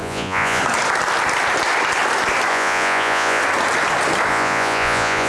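Audience applauding. Clapping breaks out just under half a second in and holds steady.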